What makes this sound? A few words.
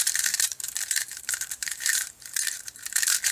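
twisty puzzle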